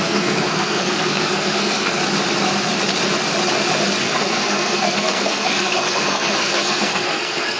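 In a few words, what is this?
food processor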